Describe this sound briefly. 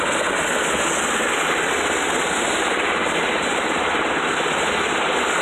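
Sikorsky S-92A twin-turboshaft helicopter running on the ground with its main rotor turning. Loud, steady turbine noise with a rapid, even blade chop.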